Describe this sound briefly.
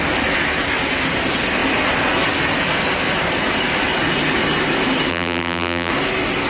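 Steady rumbling noise of a ship's machinery, with a faint low hum running under it.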